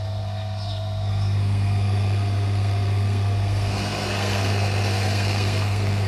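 Hot-air rework station running: a steady low motor hum with a rushing air hiss that swells louder twice.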